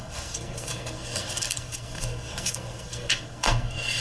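Trading cards and cardboard hobby boxes being handled on a table: faint rustling, then one sharp knock a little over three and a half seconds in as something is set down.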